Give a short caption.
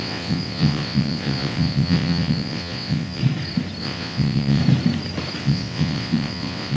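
Footfalls of many runners on a paved path, an uneven stream of soft steps, over a steady high insect chirping that repeats at an even rate.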